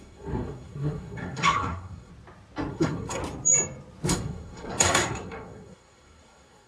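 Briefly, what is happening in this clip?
Irregular knocks, clunks and brief squeaks, about a dozen.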